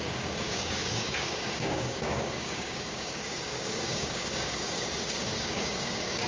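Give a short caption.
Steady hiss of a lit gas brazing torch. Over it, hand tools knock sharply on the steel refrigerator tank and its copper tubing.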